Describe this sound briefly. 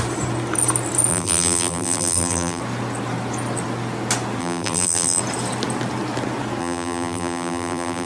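Steady low hum.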